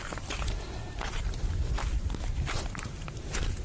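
Footsteps on soil, a series of irregular crunching steps a few per second, over a low steady rumble.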